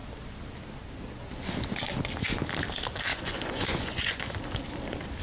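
Plastic pouch of ready-made cake cream crinkling and crackling as it is squeezed and handled, a quick irregular run of crackles starting about two seconds in.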